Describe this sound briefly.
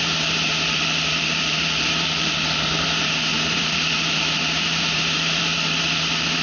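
Ultralight trike's engine and propeller running at a steady cruise in flight: a constant drone with a loud hiss of rushing air over it, unchanging throughout.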